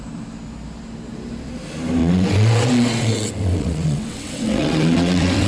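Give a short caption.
Electric nail drill whirring as its sanding bit grinds down acrylic nails for removal.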